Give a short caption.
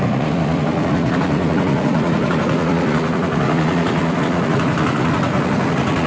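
Several motorcycle engines running together, loud and continuous, with the pitch wavering now and then as they are revved.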